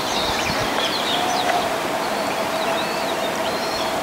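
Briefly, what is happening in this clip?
Small birds chirping and calling in quick, short notes over a steady hiss of flowing river water.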